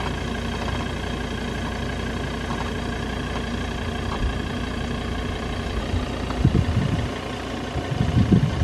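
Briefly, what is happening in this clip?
A Ford Endeavour's 3.2-litre five-cylinder turbodiesel running steadily at low revs as the SUV crawls over a dirt mound.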